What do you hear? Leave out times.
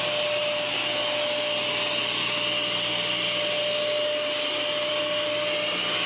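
Rented upright carpet cleaner's suction motor running steadily with a constant whine, pulling floodwater out of soaked carpet.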